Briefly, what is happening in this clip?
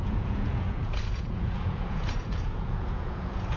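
Steady low rumble of road and traffic noise heard from a moving bicycle, with scattered sharp clicks and rattles.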